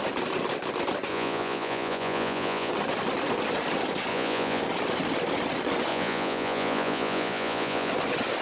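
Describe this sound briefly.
A long string of firecrackers going off in a rapid, continuous crackle.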